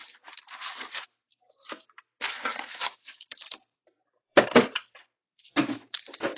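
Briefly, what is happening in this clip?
A sealed Panini Contenders trading-card box opened by hand: cardboard and wrapping torn and rustled in irregular bursts as the lid comes off and the card packs are pulled out and stacked.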